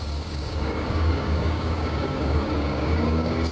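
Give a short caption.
Compressed-air hiss from a gravity-feed paint spray gun spraying the car body, over a steady low machine hum.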